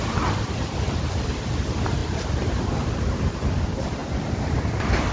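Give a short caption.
Breeze blowing across a phone's microphone: a steady low rush of wind noise.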